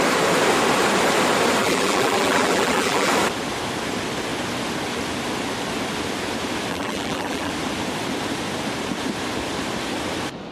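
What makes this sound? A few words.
stream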